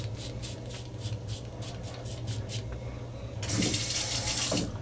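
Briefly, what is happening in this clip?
A Gillette Fusion 5 five-blade cartridge razor scraping through lathered stubble, heard as a quick run of fine clicks with each stroke. A water tap runs loudly in four bursts to rinse the blade.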